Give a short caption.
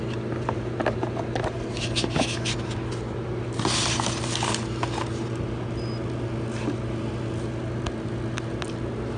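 Crane ultrasonic humidifier running with a steady low electrical hum.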